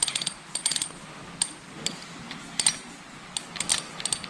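Steel gears and shafts of a Suzuki RGV250 cassette gearbox clicking and clinking as they are handled: a quick run of light metallic clicks with a short ring in the first second, then scattered single clicks.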